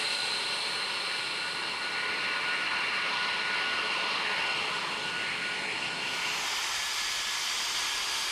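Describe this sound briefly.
Twin Pratt & Whitney F119 turbofan engines of an F-22 Raptor running on the ground: a steady jet rush with high whistling tones.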